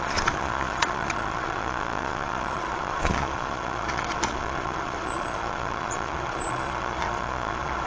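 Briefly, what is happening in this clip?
A steady hum, like distant traffic or the recorder's own noise, with a few sharp taps and ticks.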